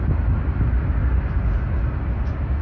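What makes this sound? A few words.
jet airliner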